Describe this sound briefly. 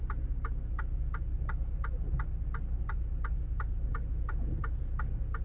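A Freightliner semi truck's diesel engine idles with a steady low rumble heard from inside the cab. Over it.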